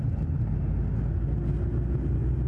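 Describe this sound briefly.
Car driving noise heard from inside the cabin: a steady low drone of the engine and road noise.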